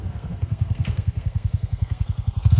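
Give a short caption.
Motorcycle engine running while riding, a fast, even low pulsing.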